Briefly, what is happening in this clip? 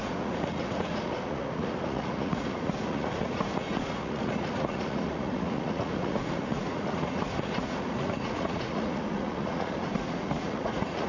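An ADtranz diesel locomotive passes close beneath, hauling an intercity train.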